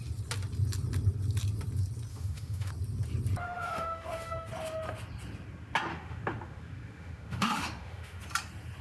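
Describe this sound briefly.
Chickens clucking over a low steady hum and scattered light clicks.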